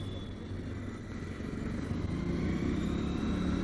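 Motorcycle engine running while riding in street traffic. It grows louder and fuller about two seconds in.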